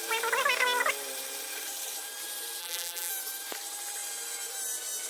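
Small electric rotary grinder with a long burr working inside the aluminium intake port of a motorcycle cylinder head, porting it larger. For the first second the whine wavers and breaks up as the burr bites, then it settles into a steady whine under a rasping grind, with a single sharp click about two-thirds of the way in.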